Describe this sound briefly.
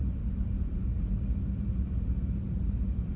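Steady low rumble of an Airbus A380's engines and rushing air, heard inside the upper-deck cabin during the climb after takeoff, with a steady hum under it.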